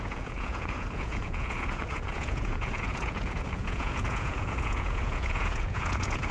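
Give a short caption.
Wind rushing over the microphone and mountain bike tyres rolling over dirt and gravel at speed, growing louder as the bike picks up pace, with scattered clicks and rattles from stones.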